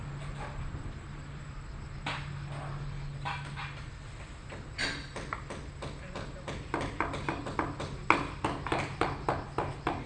沙湖壢, Baoshan Township - next to the reservoir
Next to the reservoir, The sound of the plane, Traffic sound, The workers are refurbishing the house, Binaural recordings, Sony PCM D100+ Soundman OKM II
Hsinchu County, Taiwan, 15 September 2017